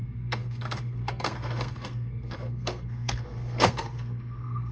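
VCR cassette loading mechanism drawing a VHS tape in: a run of plastic and metal clicks and clatter from the carriage and gears over a steady low hum, a loud clunk about four seconds in as the cassette seats, then a short rising motor whine.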